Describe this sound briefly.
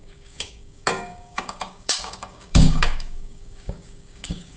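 Scattered clicks and knocks of kitchen handling around a frying pan of water heating on a gas stove.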